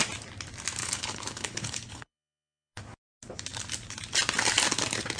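Foil trading-card pack wrapper torn open and crinkled by hand, in two spells of crackling with a short dead pause between them.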